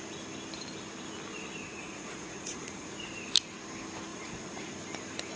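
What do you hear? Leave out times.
Scattered sharp metallic clicks and taps from a stainless-steel Leatherman Expanse multi-tool being handled, about six in all.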